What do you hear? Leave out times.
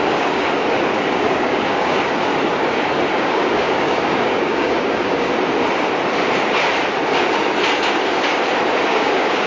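Kawasaki R68A subway car running at speed, heard from inside.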